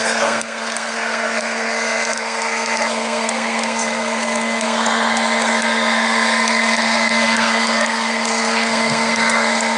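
Hot-air popcorn popper roasting coffee beans: its fan motor runs steadily with a hum and a rush of hot air, with scattered sharp clicks over it.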